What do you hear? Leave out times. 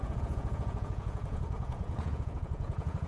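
Motorcycle engine running with a rapid, even pulsing exhaust note as the bike cruises along the road.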